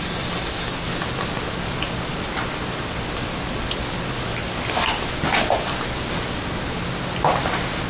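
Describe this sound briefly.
Krups XP 3440 home espresso machine at rest just after pulling a shot.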